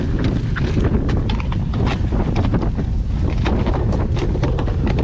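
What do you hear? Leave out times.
Strong wind buffeting the microphone as a steady low rumble, with frequent short clicks and knocks on top.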